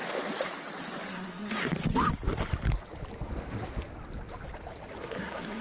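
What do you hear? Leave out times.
Seawater sloshing and lapping in the shallows at a beach, with faint distant voices.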